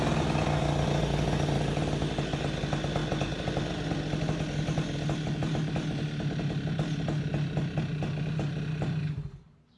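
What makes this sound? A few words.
paramotor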